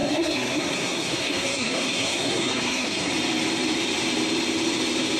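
Large vertical lathe running steadily, turning a big cylindrical workpiece on its table with a tool cutting inside the bore. A thin whine sounds at first and stops about half a second in, under a steady mechanical noise.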